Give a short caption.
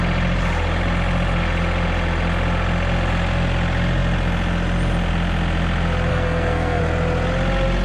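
An engine running at a steady speed.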